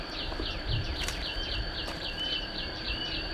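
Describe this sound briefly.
Outdoor ambience.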